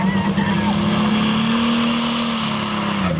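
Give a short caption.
Case IH Magnum super stock pulling tractor's turbocharged diesel engine running hard down the track, with a high turbo whistle and hiss over the engine.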